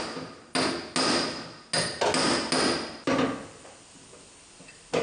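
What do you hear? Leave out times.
Hammer blows on the steel front frame rail of a 2015 GMC Terrain held under tension by a frame-rack pull, each strike ringing.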